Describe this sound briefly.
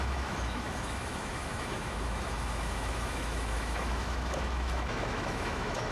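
Low, steady diesel rumble of heavy track machinery such as an excavator.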